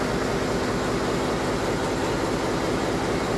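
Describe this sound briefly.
Ship's engine-room machinery running: a loud, steady din of engines and pumps with several hum tones.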